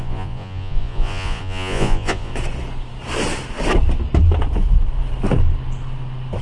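Cardboard sliding and scraping as a long printed tripod box is drawn out of a cardboard shipping box, with a string of knocks and a few heavier low thumps as it is laid down on a plastic table. A steady low hum runs underneath.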